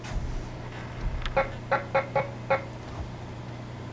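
A quick run of about six short clicks, starting about one and a half seconds in and lasting just over a second, over a faint steady hum.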